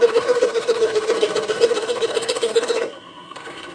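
DeWalt scroll saw running, its reciprocating blade cutting through a thin wooden workpiece with a steady rapid chatter over a hum. About three seconds in the sound falls away sharply to a faint residue.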